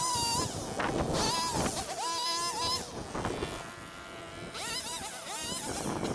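Small petrol engine of a handheld yard power tool revving up to a high buzzing whine and dropping back again and again, about once a second, with a quieter lull in the middle.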